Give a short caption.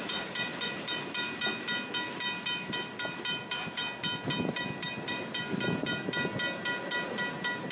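A RACO mechanical crossing bell rings steadily in rapid, even strikes over the rumble and clatter of a passing freight train's boxcars and tank cars.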